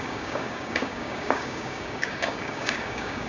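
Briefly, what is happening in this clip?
Soft mouth sounds of eating fried salted fish and stir-fried bamboo shoots by hand.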